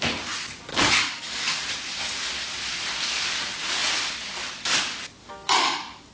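A large flat cardboard sheet slapping down onto a laminate floor about a second in, followed by a few seconds of rustling, then a bundle of plastic sheeting dropped onto the cardboard with a couple of thuds near the end.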